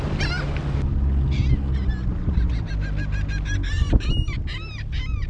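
A flock of birds calling over and over, rise-and-fall calls coming thicker from about one and a half seconds in, roughly three or four a second, over the steady low drone of the jon boat's outboard motor.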